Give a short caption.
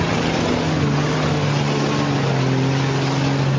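Quad bike (ATV) engines revving up and falling back again and again as they climb a steep dirt track.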